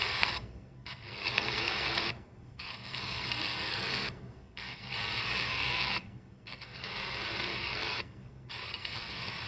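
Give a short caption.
Static hiss from a CS 106 DSP radio's speaker as it is stepped up the medium wave band one channel at a time.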